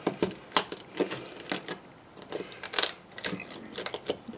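Hand nippers snipping and snapping PLA support material out of a 3D-printed part: an irregular series of sharp clicks and snaps as the plastic is cut and breaks away.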